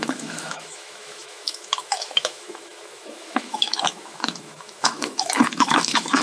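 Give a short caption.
Close-miked mouth sounds of a person chewing soft cake.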